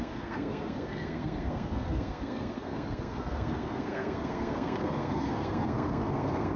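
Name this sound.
wind noise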